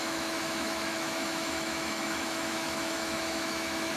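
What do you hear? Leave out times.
Bee vacuum running steadily as its hose sucks live bees off the comb in a wall cavity, a continuous motor whine.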